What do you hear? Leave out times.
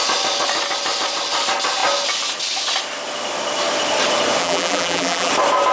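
Green-sand moulding machine at work over steady foundry machinery noise. There are two spells of a buzzing pneumatic machine run.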